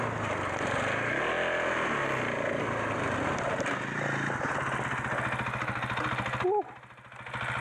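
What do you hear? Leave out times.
KTM 690 Enduro R's single-cylinder engine revving up and down under load while riding over rocky ground, its note rising and falling again and again.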